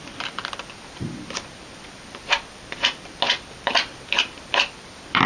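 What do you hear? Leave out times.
Short, scratchy strokes of a sanding stick rubbed along the edge of a wooden fingerboard deck, sanding through the overhanging graphic sticker to trim it off.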